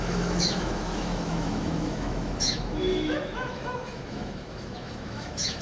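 House sparrow chirping: a few short, high chirps spread a couple of seconds apart.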